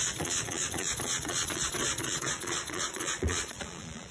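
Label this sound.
spray bottle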